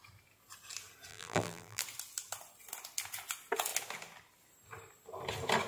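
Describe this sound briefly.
Handling noise from wires, alligator clips and paper tape: irregular clicks and rustles as the clip connection on the mains leads is wrapped in tape.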